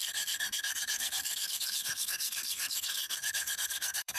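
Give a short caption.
Scout knife's steel blade stroked rapidly back and forth across the coarse side of a wet hand-held whetstone: a fast, even rhythm of scraping strokes. The coarse grit is grinding metal away to remove nicks from the edge.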